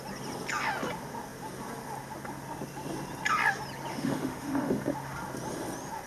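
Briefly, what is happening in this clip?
A bird calling.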